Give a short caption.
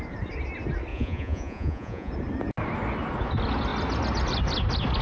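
Small songbirds singing in quick repeated trills, over wind rumbling on the microphone.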